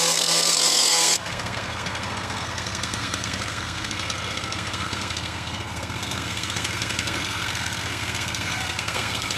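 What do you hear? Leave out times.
Gas-powered cut-off saw running at full speed, its abrasive wheel cutting through a steel light pole.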